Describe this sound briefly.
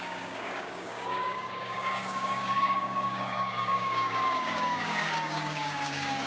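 North American P-51D Mustang's Packard Merlin V-12 engine and propeller running hard while the fighter flies aerobatics overhead. The engine note shifts in pitch as the aircraft passes and manoeuvres.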